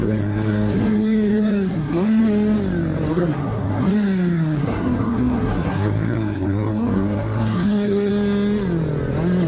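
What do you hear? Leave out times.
Pit bike engine under hard riding, revving up and easing off again and again.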